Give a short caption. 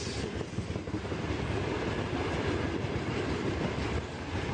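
Open-top gondola wagons of a long freight train rolling past close by: a continuous loud rumble with the rapid clickety-clack of wheels over rail joints.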